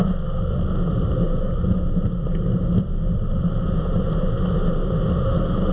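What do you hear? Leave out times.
Eliminator 31 XO Speedster powerboat running steadily at about 70 mph: a continuous, even engine drone at high speed.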